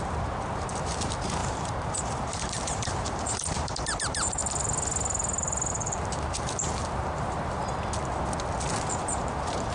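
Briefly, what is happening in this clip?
Small songbirds feeding on icy ground.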